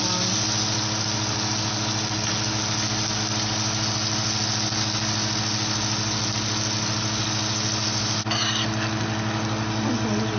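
Battered shrimp frying in very hot oil in a stainless steel skillet: a steady sizzling hiss, with a steady low hum beneath. The sizzle dips briefly about eight seconds in.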